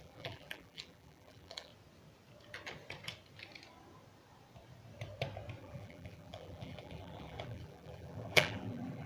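Small irregular clicks and taps of a precision screwdriver working the screws and plastic shell of a PS4 DualShock 4 controller as it is screwed back together, with one sharper click about eight seconds in.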